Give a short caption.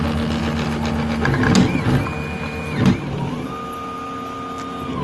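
3D printer running, its stepper motors whining in steady tones that glide up, hold and glide down as the print head speeds up and slows. A few sharp clicks come through.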